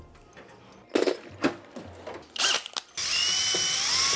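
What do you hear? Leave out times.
A few clicks and knocks.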